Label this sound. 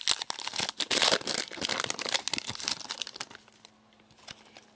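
foil wrapper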